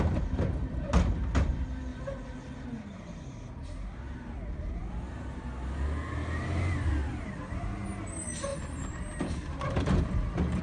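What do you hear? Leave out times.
Front-loading garbage truck at work: the diesel engine revs as the hydraulic lift raises and lowers with rising and falling whines.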